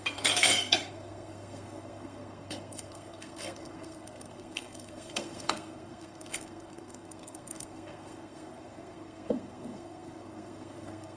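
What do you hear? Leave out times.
A metal spoon scraping and clinking in a coated baking pan and on a ceramic plate while spooning out sauerkraut and pork.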